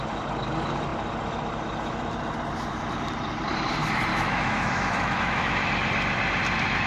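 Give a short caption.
Caterpillar D8R crawler dozer's diesel engine idling with a steady low hum. The sound gets louder and brighter.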